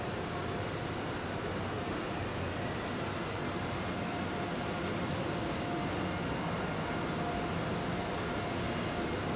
Stockum, Düsseldorf, Deutschland - düsseldorf, trade fair, hall 16
Inside hall 16 of the Düsseldorf trade fair during the DRUPA. Soundwalk through the hall recording the sound of of different kind of printing machines.
soundmap nrw - social ambiences and topographic field recordings
Düsseldorf, Germany